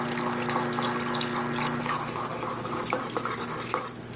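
Water poured from a glass measuring jug into a pot of chicken curry, splashing steadily for about two seconds to thin the gravy. Then a spatula stirs the pot, with a few light knocks against the pan.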